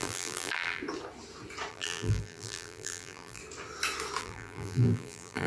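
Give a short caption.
Close-miked eating noises from a person eating a soup meal.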